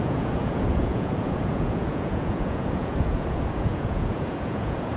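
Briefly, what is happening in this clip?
Ocean surf washing onto a sand beach, with wind buffeting the microphone.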